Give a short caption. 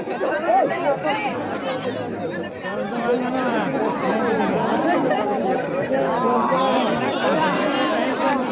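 A large crowd of spectators talking over one another: a dense, steady chatter of many voices.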